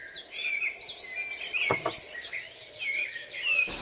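Songbirds chirping and warbling in quick, varied phrases, with a short burst of noise just before the end.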